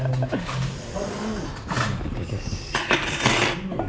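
Tableware on a restaurant table: dishes and metal cutlery clinking, with a sharp clink about two seconds in and a short clattering rush a second later.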